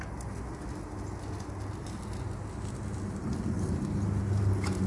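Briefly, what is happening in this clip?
Small wood fire crackling in a homemade sheet-metal stove.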